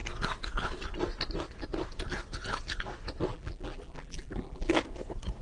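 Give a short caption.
Close-miked chewing of raw shrimp coated in flying fish roe: a dense, steady run of small crunching clicks as the roe eggs burst between the teeth.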